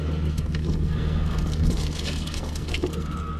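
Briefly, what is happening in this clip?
Water splashing and trickling as freshly netted whitebait are tipped from a scoop into a bucket of water, over a steady low rumble.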